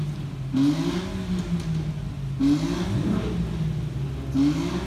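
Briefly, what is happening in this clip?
A sports car's engine is revved again and again.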